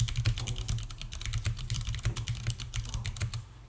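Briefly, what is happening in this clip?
Typing on a computer keyboard: rapid runs of keystrokes in bursts, broken by a couple of short pauses.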